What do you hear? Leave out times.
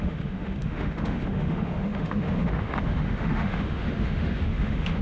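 Wind rumbling steadily on an action camera's microphone while moving quickly along a dirt trail, with scattered small clicks and rattles from the ride over the ground.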